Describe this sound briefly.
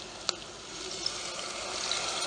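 Fried boiled eggs sizzling in hot oil and masala in an aluminium pressure cooker, with a steel ladle scraping and clicking against the pot as they are stirred.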